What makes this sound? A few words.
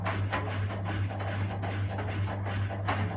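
washing machine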